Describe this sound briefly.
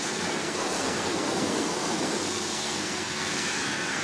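Water spraying hard in a truck wash.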